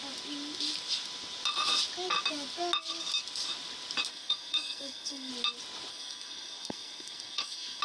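A ladle stirring a thick mash in a metal pot over a wood fire, scraping and knocking sharply against the pot about five times. A steady hiss of the simmering pot and fire runs underneath.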